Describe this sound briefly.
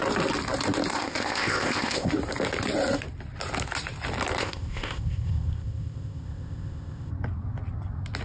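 Plastic and foil snack bags crinkling as they are handled and turned over, in four stretches of rustling separated by short pauses.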